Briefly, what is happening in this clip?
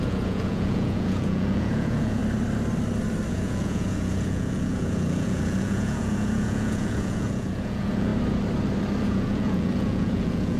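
CF Moto X10 1000 ATV engine running steadily under way on a trail.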